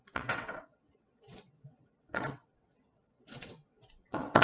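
Wooden spring clothespins being unclipped from a block of glued book pages and put down on the table: about five short, separate clacks, the loudest near the end.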